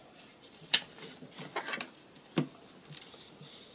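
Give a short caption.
Paper scraps being handled and shuffled.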